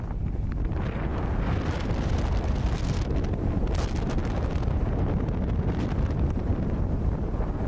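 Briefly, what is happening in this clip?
Wind gusting over the microphone, loud and uneven, on top of the steady rush of sea waves around a moving tanker.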